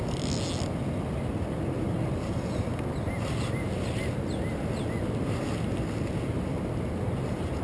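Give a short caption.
Steady rushing outdoor background noise.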